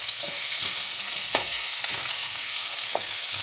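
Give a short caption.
Chopped onion, garlic, ginger and chili sizzling steadily in a hot frying pan, stirred with a wooden spatula that knocks and scrapes against the pan in frequent short clicks.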